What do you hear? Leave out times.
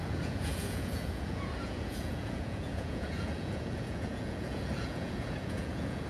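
Norfolk Southern freight train passing close by: diesel locomotives running heavily, with the rattle and high squeals of wheels on the rails.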